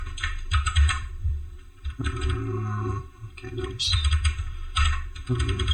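Typing on a computer keyboard in irregular clusters of keystrokes as a command is entered.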